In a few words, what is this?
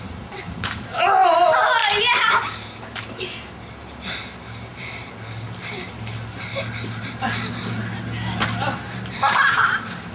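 human voice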